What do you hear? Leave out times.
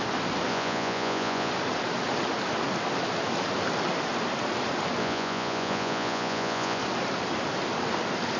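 River water rushing steadily: an even, unbroken rush with no change in level.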